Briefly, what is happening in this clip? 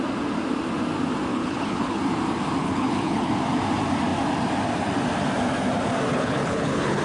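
Regional express train, a DB class 112 electric locomotive hauling double-deck coaches, moving off and running close past with electric motor whine and the rolling of wheels on rails.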